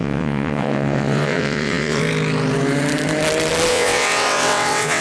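Sports racing car engines running at speed on the circuit. One car passes close, its engine note climbing as it accelerates and loudest about four seconds in, with other cars' engines running behind it.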